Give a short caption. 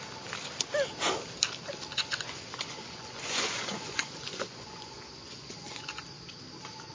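Steady high drone of insects.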